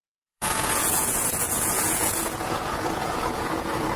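Automatic LPG gas burner running: a loud, steady rushing noise that starts abruptly just over half a second in, with a high hiss that eases off about two and a half seconds in.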